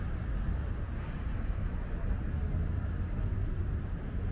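Steady road traffic: cars driving past on a multi-lane avenue, a continuous mix of engine and tyre noise.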